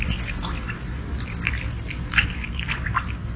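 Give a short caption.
Domestic cat lapping water from a thin faucet stream.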